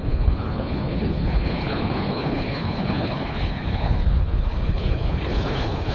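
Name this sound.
airplane engine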